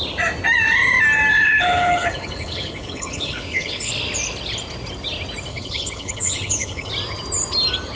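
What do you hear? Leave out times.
Outdoor birdsong: many small birds chirping and trilling.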